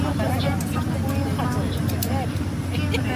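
Steady low hum of a parked airliner's cabin, with other passengers' voices talking throughout.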